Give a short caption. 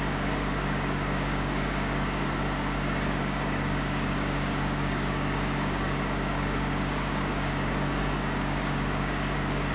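Portable generator running at a steady pitch: an unchanging engine hum with a few level low tones under a constant hiss.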